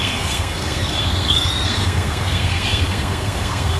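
Birds chirping and calling in short whistled phrases, some gliding in pitch, over a steady low rumble.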